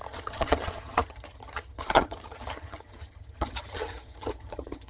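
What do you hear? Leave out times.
Cardboard boxes of 2016 Panini Select football cards being opened and their foil packs handled: irregular crinkling, rustling and tearing of wrappers and card stock, with small clicks and taps.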